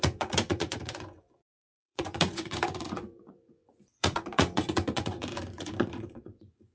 Sound effects > Objects / House appliances
Plastic bottle - Fall
A hard plastic bottle bounces on the ground. This sound can be used to toss a bottle into a recycling bin, and it works quite well. * No background noise. * No reverb nor echo. * Clean sound, close range. Recorded with Iphone or Thomann micro t.bone SC 420.